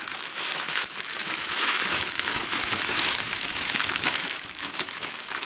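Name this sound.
foil wrapper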